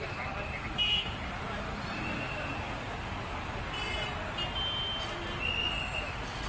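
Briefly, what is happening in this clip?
Busy street traffic: a steady din of small engines and crowd voices, broken by short high-pitched vehicle horn toots.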